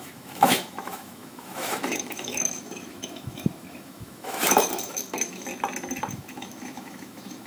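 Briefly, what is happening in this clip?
A cat batting a small ball around inside a cardboard box: scattered knocks and rattles of the ball and paws against the cardboard.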